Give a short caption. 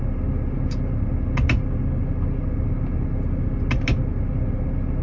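Steady low hum of a BMW E90 3 Series idling, heard from inside the cabin, with several light clicks, some in quick pairs, from the iDrive controller knob as the menus are scrolled and selected.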